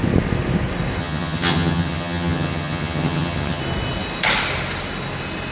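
A steady low rumble with two sharp clicks or clanks, one about one and a half seconds in and a louder one about four seconds in, and a faint high steady whine in the background.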